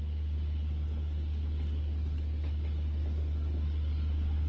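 Steady low diesel engine drone from a standing passenger train, holding an even pitch.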